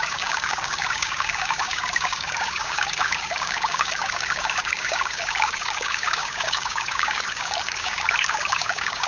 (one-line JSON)
{"title": "Chanceaux, France - Seine river", "date": "2017-07-29 17:30:00", "description": "A few kilometers after the spring, after being a stream, now the Seine is a very small river, flowing gaily in the pastures.", "latitude": "47.52", "longitude": "4.71", "altitude": "397", "timezone": "Europe/Paris"}